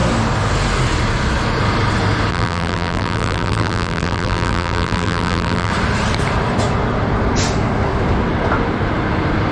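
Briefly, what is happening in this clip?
Steady low rumble of idling diesel semi-truck engines at a truck-stop fuel island.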